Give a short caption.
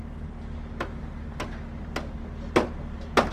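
Chain rattle and metal clanks from a funfair ride car being hung and fitted on a hand chain hoist.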